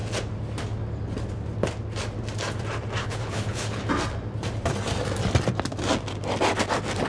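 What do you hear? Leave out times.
A bread knife saws through crusty bread rolls on a plastic cutting board, making quick, uneven scraping strokes, over a steady low hum.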